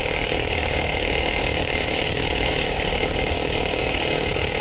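Milwaukee 1-inch cordless D-handle impact wrench, rated at 1,800 ft-lb, hammering steadily without a break as it drives a large nut down tight on its bolt.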